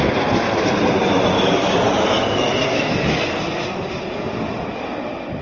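British Airways Boeing 747-400 with four Rolls-Royce RB211 turbofans passing low overhead on landing approach. Loud rushing jet noise peaks a second or two in, then fades as the airliner moves away, with a faint high whine falling in pitch.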